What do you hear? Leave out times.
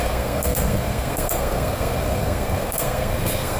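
About half a dozen sparse clicks of computer keys, some in quick pairs, over a low steady room hum.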